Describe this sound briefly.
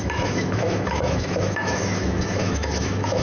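Wooden spatula stirring and scraping basmati rice around a metal pot, with irregular knocks and scrapes against the pot. Under it is a steady sizzle: the unsoaked rice is heating in oil before hot stock is added.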